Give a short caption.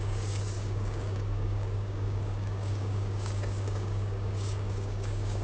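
Hands handling the hard plastic body of a Khind VC9678 cordless handheld vacuum cleaner, giving a few light, irregular taps and clicks over a steady low hum.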